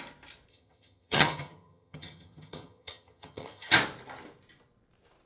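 Clicks and metallic clanks of a range warming drawer's steel slide rails being bent outward with pliers and the drawer assembly worked free. There is a scatter of small clicks, with two louder clanks about a second in and about four seconds in.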